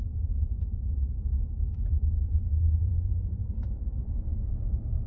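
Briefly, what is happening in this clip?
Interior sound of a 1989 Dodge Ram Wagon 2500 being driven: its 318 cu in (5.2 L) fuel-injected V8 running under a low, steady road rumble, with the engine note rising and falling as the van speeds up and slows.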